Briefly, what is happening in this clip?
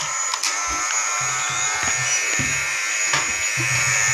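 Small electric motor of a battery-powered toy police helicopter buzzing steadily, with a few sharp clicks and knocks.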